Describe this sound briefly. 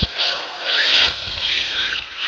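Radio-controlled car's electric motor and drivetrain whining as it drives at speed, with short rising whines as it accelerates, over wind buffeting the microphone.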